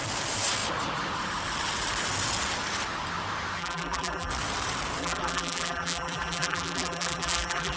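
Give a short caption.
Loud, dense wall of rumbling noise with no clear pitch or beat from an experimental noise recording, holding steady throughout.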